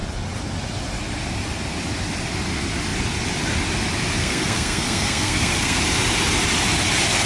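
Waterfall plunging into a limestone pothole, a steady rushing hiss that grows gradually louder. A person's voice sounds briefly near the end.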